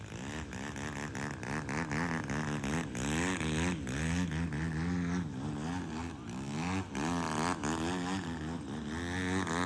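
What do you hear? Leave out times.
Radio-controlled aerobatic airplane's engine and propeller working through aerobatics, the pitch rising and falling with throttle changes and passes.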